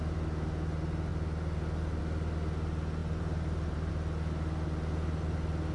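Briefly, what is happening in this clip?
Robin DR400 light aircraft's piston engine and propeller droning steadily, heard from inside the cabin in cruise flight.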